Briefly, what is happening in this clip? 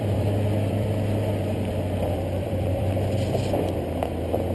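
A 2009 Hummer H3T Alpha's 5.3-litre V8 running at low speed as the truck drives a dirt trail.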